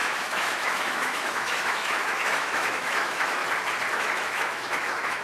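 Congregation applauding: many people clapping steadily, easing off slightly near the end.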